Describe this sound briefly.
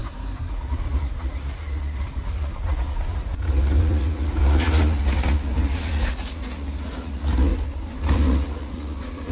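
A Porsche 944's four-cylinder engine running and revving in pulses as the car is driven up onto a car transporter's steel bed.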